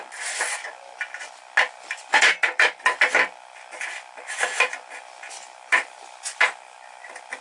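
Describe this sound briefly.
Glued hornbeam strips of a cutting-board blank being pushed and knocked together and clamped: irregular wooden knocks and clatters with clicks from bar clamps being set and tightened, over a faint steady hum.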